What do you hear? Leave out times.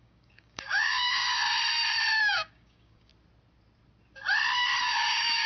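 Screaming Goat novelty toy: a sharp click as its button is pressed.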